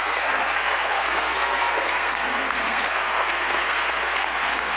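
Large audience applauding steadily in an auditorium.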